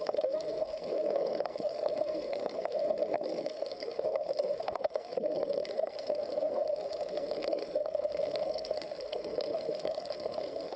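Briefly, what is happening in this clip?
Muffled underwater sound picked up by a camera held below the surface.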